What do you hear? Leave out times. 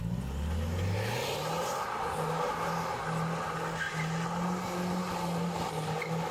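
Ford Mustang GT's V8 engine and exhaust under hard acceleration: several pulls where the engine note climbs in pitch.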